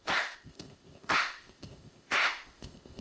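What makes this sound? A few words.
clap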